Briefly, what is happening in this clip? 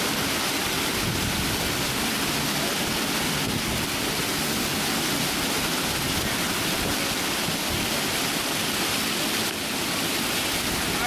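Steady rushing of water from an artificial wave-riding machine, a fast sheet of water pouring up a sloped blue surface and breaking into spray.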